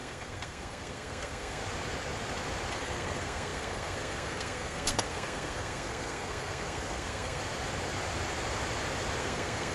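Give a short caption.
Steady even hiss, with a few sharp metal clicks and taps from the parts of a Suzuki 15 hp outboard's lower-unit gearbox being handled and fitted together.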